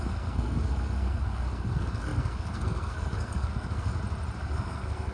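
Suzuki Samurai 4x4's engine running steadily at low revs as the vehicle crawls its front tyre up over a boulder.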